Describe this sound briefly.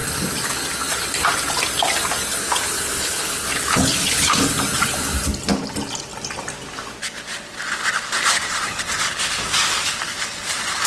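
Tap water running and splashing into a stainless steel kitchen sink, washing away dumped yeast slurry, with many small splashes and knocks.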